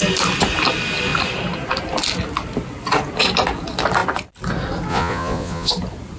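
A person chewing mouthfuls of fries in cheese sauce close to the microphone, with soft, irregular mouth clicks.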